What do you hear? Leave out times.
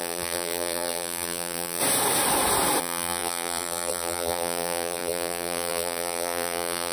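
Pet grooming dryer blowing air at a wet long-haired cat's coat: a steady rushing hiss that swells louder a few times.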